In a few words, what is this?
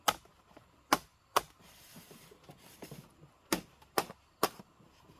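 machete chopping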